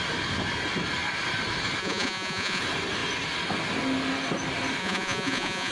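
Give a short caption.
Steam-hauled heritage train carriage on the move, heard from the open window: a steady hiss of running noise.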